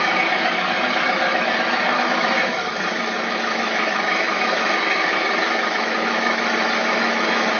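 David Brown tractor engine idling steadily.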